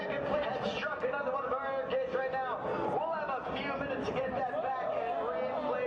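Speech: people talking, a man's voice among them.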